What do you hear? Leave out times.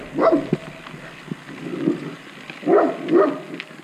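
Dog barking over and over, short barks in twos and threes at uneven gaps.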